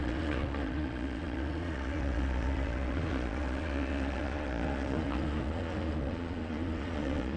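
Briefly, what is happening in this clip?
Komatsu wheeled excavator's diesel engine running steadily under load as the bucket digs, its pitch shifting now and then, with the bucket scraping and knocking against stony earth.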